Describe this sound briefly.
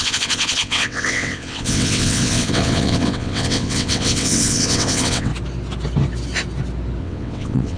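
Sandpaper rubbed by hand over a white oak spoon.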